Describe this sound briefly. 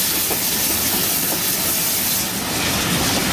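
Steam-hauled heritage train heard from an open carriage window: steady running noise of wheels on the rails with steam hiss.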